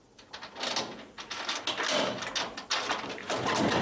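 Metal barred door being unlocked and worked open: a series of short metallic clicks and rattles from its lock and latch, growing busier toward the end, with one sharper click about two seconds in.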